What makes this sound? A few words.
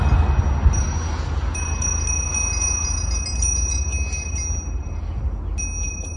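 chime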